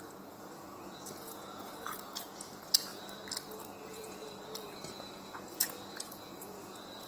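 A person chewing a mouthful of crab meat with soft, wet mouth sounds, broken by scattered small clicks and smacks, the sharpest about two and a half seconds in.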